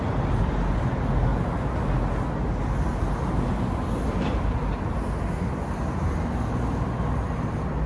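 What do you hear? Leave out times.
Steady low rumble of road traffic, unbroken and even throughout.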